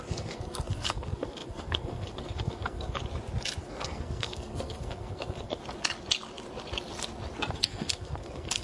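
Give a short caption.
Close-miked biting and chewing of crispy deep-fried skewered food, a breaded fried cutlet among it, with frequent sharp crunches.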